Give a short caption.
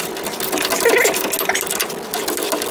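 Hand socket ratchet clicking rapidly in quick strokes, tightening a nut onto a steering spindle's stud.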